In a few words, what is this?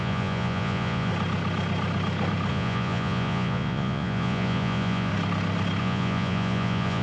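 car engine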